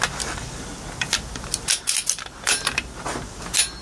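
Ratcheting torque wrench clicking irregularly as it tightens the ARP main-cap stud nuts on an engine block's main girdle, in stepped passes up to 80. The sharp clicks come mostly in the second half, several in quick succession about two seconds in and a single one near the end.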